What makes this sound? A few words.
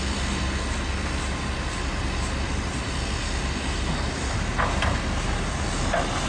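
heavy machinery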